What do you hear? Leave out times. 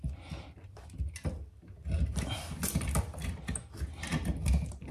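Irregular clicks, knocks and rubbing as a plastic wall receptacle and its box extender frame are handled and pushed into place in the electrical box.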